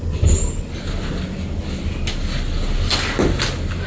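A sharp thump about half a second in, then a few light knocks and creaks, as a person standing on a patient's lower back on a padded treatment table shifts her weight. A low steady hum runs underneath.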